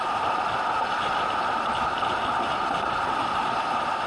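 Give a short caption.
Running noise of a narrow-gauge steam railway carriage heard from inside: a steady rumble and rattle of the train on the track.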